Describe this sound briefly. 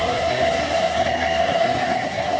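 Network Rail multi-purpose vehicle (MPV) running through the station.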